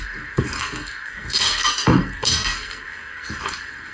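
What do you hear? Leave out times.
Hands squishing and turning oiled, spiced chicken breast pieces in a stainless steel bowl: a few scattered wet squelches and light knocks against the bowl.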